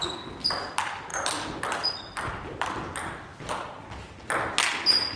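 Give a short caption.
Table tennis rally: the ball clicks sharply off bats and table in quick alternation, some hits with a short high ping.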